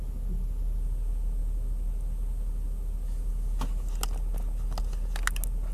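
Jeep engine running low and steady, heard from inside the cab. From about three and a half seconds in comes a quick run of sharp cracks as the trail's ice sheet breaks under the tyres.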